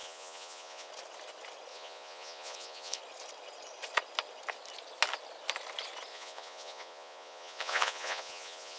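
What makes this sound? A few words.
clicks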